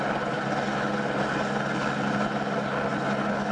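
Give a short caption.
Helicopter hovering close by, a steady drone of rotor and engine.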